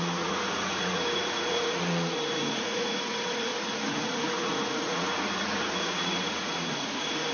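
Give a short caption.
Bagless upright vacuum cleaner running steadily on carpet: a constant motor hum with a high whine over even rushing airflow, as it is pushed back and forth.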